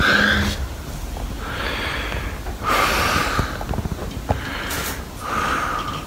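A person breathing audibly through the nose close to the microphone: about five soft breaths, in and out, with a few faint clicks between them.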